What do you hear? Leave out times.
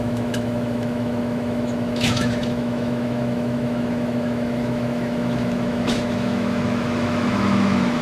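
Proctor-Silex microwave oven running with a steady electrical hum, while LED lights burn inside it.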